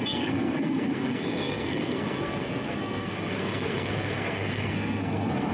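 Steady low background rumble, with a couple of short high beeps right at the start.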